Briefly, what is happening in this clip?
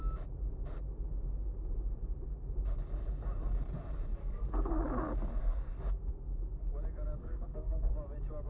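Car interior noise of a slow drive over a rough, potholed dirt road: a steady low rumble from engine and tyres.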